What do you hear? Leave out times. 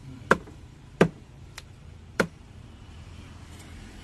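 Heavy cleaver chopping a red grouper on a thick round wooden chopping block: about nine sharp chops, irregularly spaced.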